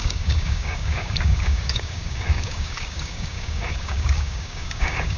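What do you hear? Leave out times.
Sea kayak being paddled.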